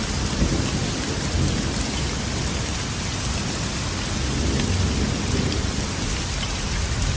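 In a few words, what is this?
thunderstorm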